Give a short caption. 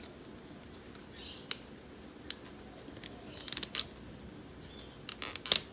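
Light clicks and ticks of a plastic 3D-printer filament strand and 3D-printed plastic finger parts being handled as the filament is fed through a joint hole to form an axle pin.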